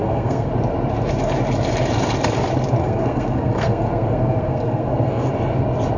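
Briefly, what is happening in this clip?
Steady hum of an idling car heard from inside the cabin, with light scattered rustles and clicks as fries and a paper-wrapped burger are handled.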